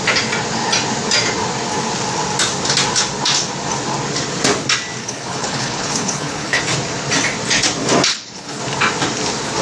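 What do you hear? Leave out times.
Irregular metallic clanks and clatter of hand tools and loose parts being handled in a car's engine bay, over a steady hum.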